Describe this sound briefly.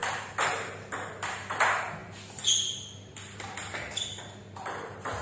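Table tennis rally.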